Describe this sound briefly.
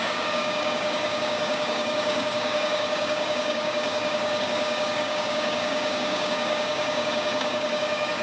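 Metal lathe running at a constant speed with a steady whine, its carbide-insert tool turning an aluminium engine spacer.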